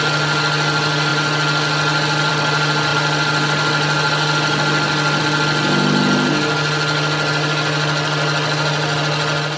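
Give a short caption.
Metal lathe running steadily.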